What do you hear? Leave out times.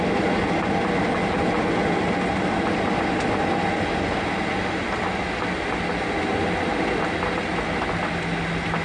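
Cabin noise of a Boeing 737-800 taxiing, heard from a window seat: the steady hum of its CFM56 engines at low power and the rumble of the airframe rolling.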